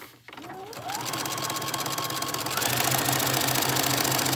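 Electric sewing machine starting up and stitching fast along a zipper. Its motor whine rises over the first second, then it runs at a steady, rapid stitching speed.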